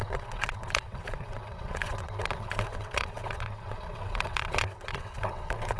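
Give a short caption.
Cyclocross bike ridden over rough ground.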